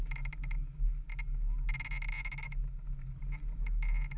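A 4x4's engine running at low speed on a rough mud trail, a steady low drone under a run of sharp clicks and knocks from the vehicle working over the ruts. About two seconds in there is a short squeal that lasts under a second.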